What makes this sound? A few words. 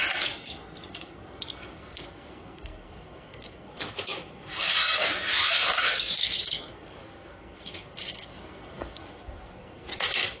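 plastic toy track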